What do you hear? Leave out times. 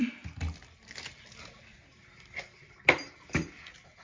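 Handling noises.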